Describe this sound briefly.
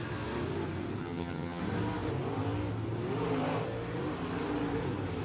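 Several dirt late model race cars' V8 engines running hard around a clay oval, their pitch rising and falling as they go through the turn.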